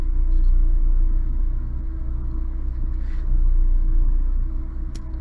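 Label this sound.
hum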